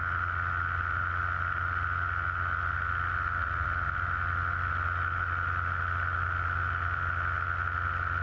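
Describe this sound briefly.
Paramotor engine and propeller running steadily in flight, heard from right beside the pilot's head: a low drone with a strong high whine on top.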